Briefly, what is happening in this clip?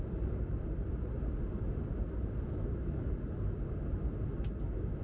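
Steady, even roar of engine and airflow noise inside the cabin of an Airbus A220-100 airliner, heaviest in the low end.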